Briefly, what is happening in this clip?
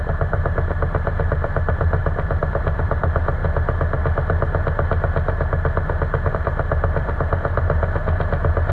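Single-engine light aircraft's piston engine and propeller running steadily, heard from inside the cockpit, with a deep, even drone.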